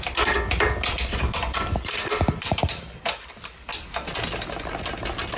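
Light metallic clicks and clinks of a wrench working a nut on a bolt of a bicycle battery-box bracket, many quick ones for about three seconds, then a short pause and a few more.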